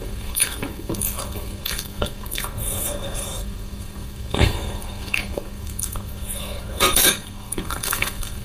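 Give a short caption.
Close-up chewing and biting of a crisp homemade egg roll whose oats-and-atta wrap was fried a little hard, with many small crunchy clicks.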